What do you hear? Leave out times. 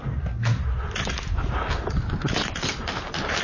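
Airsoft electric guns firing in rapid bursts.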